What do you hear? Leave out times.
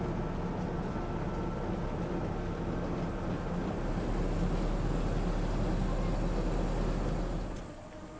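A 1928 SOS QL single-decker bus running on its 4¼-litre side-valve engine.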